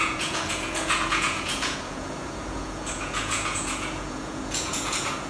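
Typing on a computer keyboard: short runs of rapid key clicks, about two seconds of steady typing, then shorter bursts with pauses between them.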